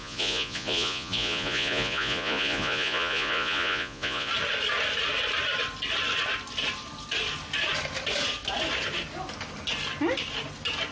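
Metal spatula stirring, scraping and knocking against a large metal wok, with sugar syrup bubbling and sizzling in the pan.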